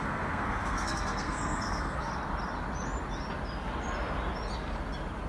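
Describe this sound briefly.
Class 60 diesel locomotive moving slowly, its engine a steady low rumble.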